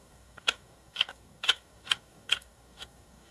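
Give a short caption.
A 510 oil cartridge being screwed by hand onto the threaded connector of an Airis Turboo vape battery.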